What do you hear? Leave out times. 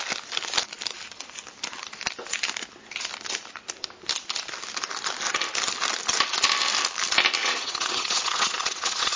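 Clear plastic packaging bags crinkling and rustling as they are handled and opened.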